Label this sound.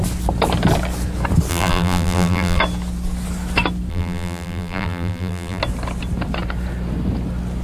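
fishing gear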